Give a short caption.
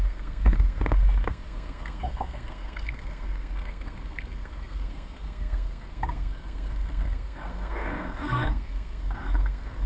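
Water splashing and lapping irregularly against the hull of a Soling 1 meter model sailboat under sail, heard from a camera on its deck, over a constant low rumble of wind on the microphone.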